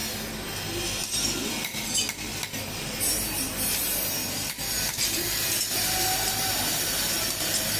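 Hand hammer striking a red-hot steel knife blade held in tongs on a steel anvil block: irregular light blows, most of them in the first half, over a steady low hum.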